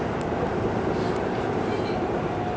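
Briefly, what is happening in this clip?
Keihan electric train running, heard from inside behind the front window: a steady rumble of wheels on rail with scattered clicks from rail joints.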